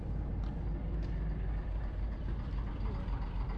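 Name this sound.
engine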